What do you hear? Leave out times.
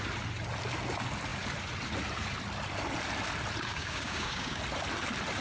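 A swimmer's front-crawl strokes and kicks splashing in a pool, growing louder as she swims closer.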